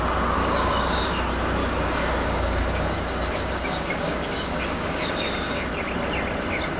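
Several birds chirping and singing, short calls and a quick trill, over a steady low rumble.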